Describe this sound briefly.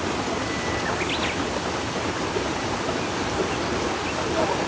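Steady rush of river water, with birds chirping over it in many quick short calls and now and then a brief whistled note.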